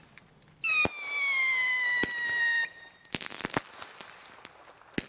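Consumer fireworks going off: a sharp bang about a second in and a loud whistle that falls slightly in pitch over about two seconds, then a quick cluster of crackling reports and scattered single pops.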